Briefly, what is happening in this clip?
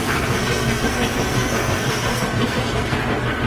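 Pancake batter sizzling steadily in vegetable oil in a frying pan on an electric coil burner.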